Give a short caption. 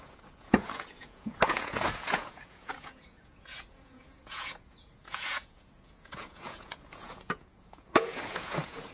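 A scattered series of sharp knocks and rustling noise over a steady high insect drone.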